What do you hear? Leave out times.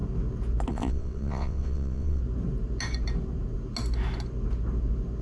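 Metal tongs and dishes clinking a few times against a stainless steel bowl and a glass food container.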